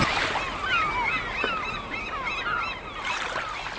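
Seagulls calling over the wash of ocean waves: many short, overlapping cries that fade out steadily.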